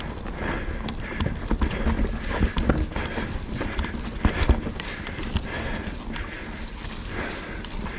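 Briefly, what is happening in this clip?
Mountain bike rattling and knocking as it is ridden fast over a leaf-strewn dirt singletrack, with frequent sharp clacks from the frame and drivetrain over bumps and roots, and tyre noise in the leaves.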